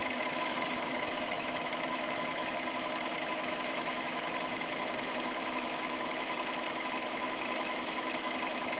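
Milling machine running with a dovetail cutter in the spindle: a steady, even whine of several constant tones. A low rumble underneath drops away about one and a half seconds in.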